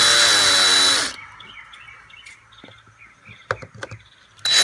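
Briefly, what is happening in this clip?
20-volt cordless drill-driver backing out Phillips screws.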